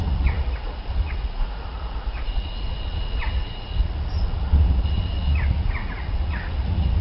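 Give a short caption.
Birds calling again and again, many short calls, over a low rumble that comes and goes.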